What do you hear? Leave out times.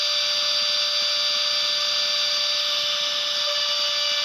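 CNC router spindle running steadily as its fine engraving bit cuts a logo into a thin metal sheet: a steady high whine over a hiss of cutting.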